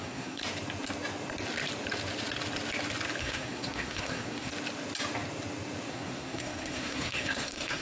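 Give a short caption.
Budgerigar bathing in a shallow plastic tub of water among wet lettuce leaves: faint, irregular little splashes, flicks and patters of water as it ducks and flutters, scattered throughout.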